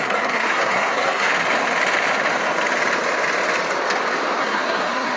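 Farm tractor running under load, heard from inside the cab, pulling a rotary cutter that is shredding corn stalks: a steady, even mix of engine and cutter noise.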